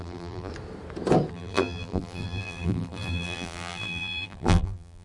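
Car door and interior being handled with a few knocks, while the car's warning chime beeps four times, about once every three-quarters of a second. A heavy low thump near the end, the driver's door shutting, is the loudest sound. The engine is not yet running.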